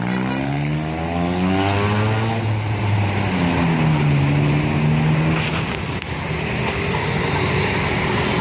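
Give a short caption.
Street traffic.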